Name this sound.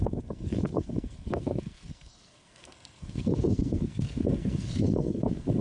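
corn leaves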